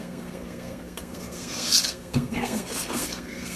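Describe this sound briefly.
A damp cloth rubbing over a book's cover.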